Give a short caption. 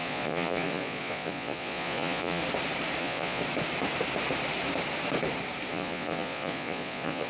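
Fireworks and firecrackers going off across a city.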